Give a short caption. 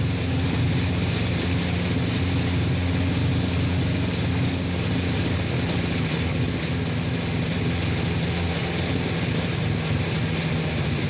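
Sea-Doo personal watercraft's engine and jet drive running steadily at cruising speed, with water spraying off the hull.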